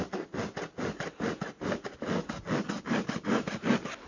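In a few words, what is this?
knife cutting foam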